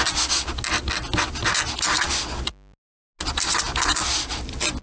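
Fountain pen nib scratching across paper in quick, faint handwriting strokes, with a short pause about halfway through.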